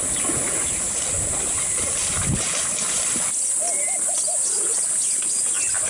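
Outdoor bush ambience with wind rumbling on the microphone over water, and a thump about two seconds in. After that it goes quieter, and a bird gives four short rising-and-falling notes about three and a half seconds in.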